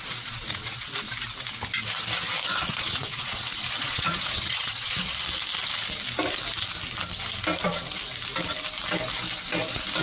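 Onions sizzling on a hot stainless electric flat-top griddle, with short scrapes and knocks as they are stirred and pushed around the plate. The sizzle gets louder about one and a half seconds in. The onions are being fried to finish seasoning the new griddle's plate.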